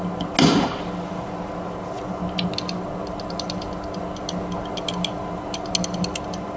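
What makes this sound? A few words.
toggle switch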